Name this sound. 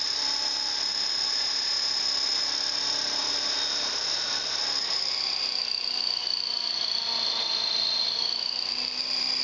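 RC helicopter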